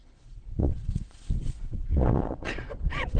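Branches and leaves rustling and cracking as a person pushes and slides down through dense bushes, starting about half a second in and getting busier, with a hard thump near the end. Short vocal grunts or exclamations come in over the last second or so.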